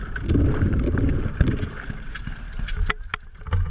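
A small stationary gasoline engine running, its exhaust popping in uneven sharp clicks, with a dense low rumble about half a second in that lasts about a second.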